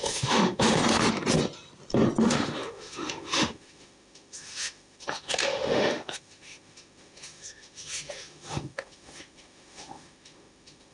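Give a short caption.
Packaging being handled: irregular bursts of rustling and crinkling from the thin protective sheet over the laptop and the cardboard box, with a couple of sharp knocks.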